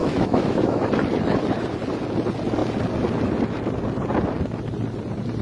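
Wind buffeting the microphone over the steady noise of a motorized river boat under way, with water rushing past. A brief pitched sound, like a voice, comes near the end.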